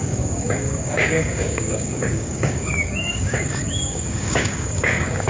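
Insects calling in a steady high-pitched drone, with scattered soft clicks and rustles and a few short high chirps around the middle.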